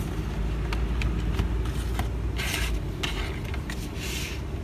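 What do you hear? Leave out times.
Plastic laptop case being handled and turned over on a cardboard sheet: a few scrapes and light knocks, over a steady low rumble.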